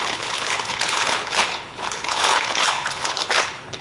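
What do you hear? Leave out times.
Clear plastic bag crinkling and rustling as it is handled, on and off in uneven spells.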